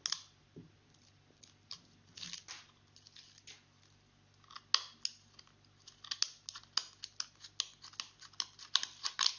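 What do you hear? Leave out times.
Scissors snipping through a thin aluminium beer can and the can's metal crinkling and tearing as it is peeled off a set cement cast. Irregular snips and crackles.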